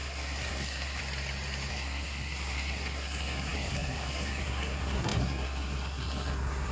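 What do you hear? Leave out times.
Heavy diesel engine running steadily at a constant speed.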